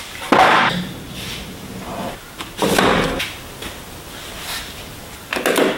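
Wood boards handled in a workshop: a sharp wooden knock about half a second in, another about three seconds in, and quieter shuffling and scraping between. Near the end, a quick run of clicks as a machine's push-button switch is pressed.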